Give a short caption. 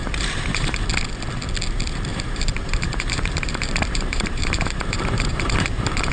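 Wooden toboggan sliding fast over packed snow: its runners give a continuous scraping hiss with crackles and bumps from the snow surface, swelling louder in stretches as the sled picks up speed.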